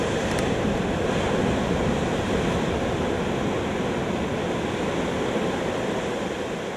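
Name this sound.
ocean surf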